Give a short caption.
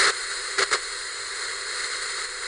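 Television static hiss.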